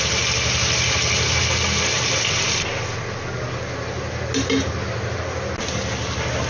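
Sliced onions sizzling in hot oil in a pot as they are fried soft and stirred with a spatula. The sizzle drops away in the middle and comes back near the end, and the spatula knocks twice against the pot, quickly, about two-thirds of the way through.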